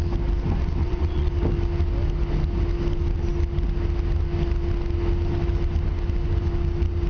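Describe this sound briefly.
Airbus A320-200 cabin noise: the jet engines running steadily at low power, a constant hum over a deep rumble, with no rise in level or pitch, as when taxiing.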